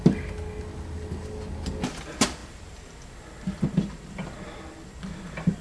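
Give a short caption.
Scattered small clicks and taps from needle-nose pliers working the threaded joint of fiberglass fish rods inside a wall opening, unscrewing the bottom rod section.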